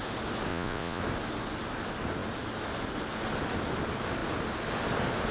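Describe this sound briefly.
Steady wind rush over an onboard camera on a Bixler 2 foam FPV plane in flight, with its electric motor and propeller running underneath as a faint steady tone.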